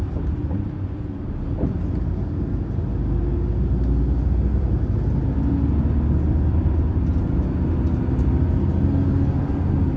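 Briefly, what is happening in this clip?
Daewoo Bus FX116 coach running at road speed, heard from inside the passenger cabin: a steady low engine rumble.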